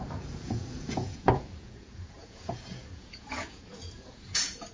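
Mostly quiet, with a few faint knocks and clicks of a small frying pan being lifted off a gas hob's grate and handled with chopsticks over a plate, and a sharper clink near the end.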